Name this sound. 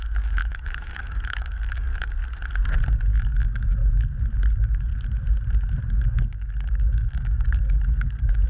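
wind noise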